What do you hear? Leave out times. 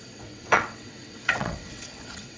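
A wooden spoon knocking against a bowl and a pot while chopped onions are scraped into a pot of cubed meat and stirred.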